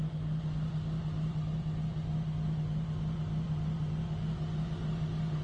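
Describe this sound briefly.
Car engine idling steadily: a constant low hum that holds one pitch, with no revving.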